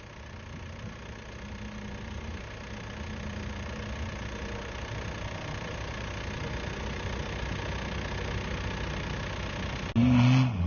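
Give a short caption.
Engine of a modified GAZ-69 off-road trial car working under load on steep dirt climbs.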